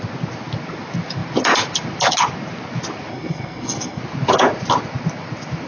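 Sheet metal being squeezed and folded at a pan corner with a hand seamer: a few faint clicks and crinkles in small clusters, about one and a half seconds in, just after two seconds, and again near the five-second mark.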